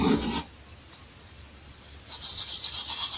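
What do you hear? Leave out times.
Dried baking soda clumps crunched and crumbled between the fingers.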